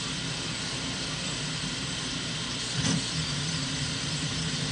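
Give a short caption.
Mini Kossel Pro delta 3D printer running a print: its stepper motors whir and shift in pitch as the print head moves, over a steady hum with thin high whines.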